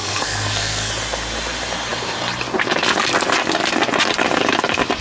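Caustic soda solution reacting with an aluminium seat post inside a steel bike frame's seat tube: a hiss, then a dense, irregular fizzing crackle from about two and a half seconds in, as the aluminium dissolves and gives off hydrogen bubbles. A low hum under the hiss fades out just before the crackling starts.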